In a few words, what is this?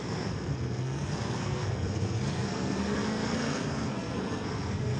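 car engine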